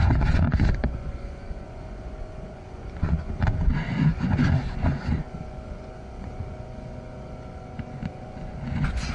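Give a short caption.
Motorboat under way, heard from inside its enclosed cabin: a steady engine hum with three loud bursts of rushing, buffeting noise.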